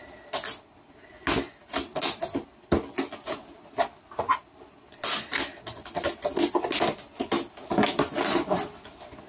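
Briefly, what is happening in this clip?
Pokémon card box packaging being handled and opened by hand: scattered clicks and taps.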